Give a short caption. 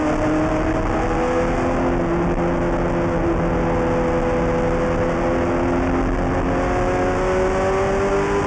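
Ferrari F430 GT race car's V8 engine heard from inside the cockpit at speed on track. The engine note sags slightly early on, holds fairly level through the corner.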